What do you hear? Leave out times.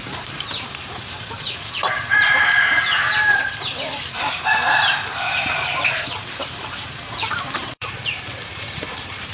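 Chickens clucking.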